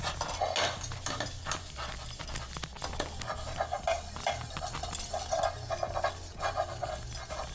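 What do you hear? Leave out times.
Green scouring pad scrubbing grime off the inside and rim of a stainless-steel pot: a continuous back-and-forth rasping, broken by sharp clicks and knocks of metal and bangles against the pot, with a few short squeaks.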